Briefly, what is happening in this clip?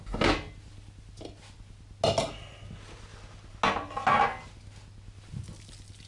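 Kitchenware being handled and set down on a countertop: scattered clinks and knocks.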